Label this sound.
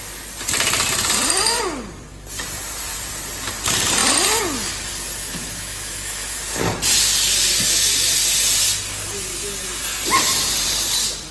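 impact wrench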